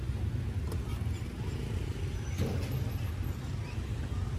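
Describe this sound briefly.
Busy street ambience: a steady low rumble of passing traffic, with a few short clicks and knocks.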